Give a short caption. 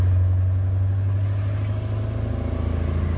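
Scania V8 truck engine with an open, straight-through exhaust, heard from the cab.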